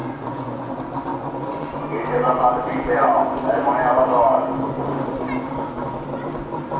:jaramanah: :street vendor III: - four